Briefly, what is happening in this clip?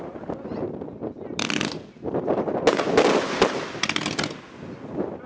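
P7745 fireworks battery firing: a string of sharp bangs at irregular intervals, some in quick clusters, as the shots burst in the air, with continuous noise between them.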